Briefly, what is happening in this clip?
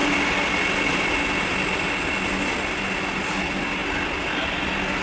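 Vande Bharat Express electric multiple unit pulling out of the platform, its coaches rolling past with a steady running noise, an even high whine and a low hum.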